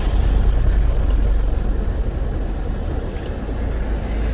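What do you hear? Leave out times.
Steady low rumble of a car's engine and road noise heard from inside the cabin while driving slowly on wet streets. Now and then a swell of tyre hiss comes through.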